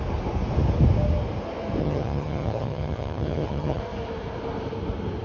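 Osaka Metro Midosuji Line subway train pulling out of the station, its cars rumbling past along the platform. The low rumble is heaviest in the first couple of seconds, then thins as the last car clears.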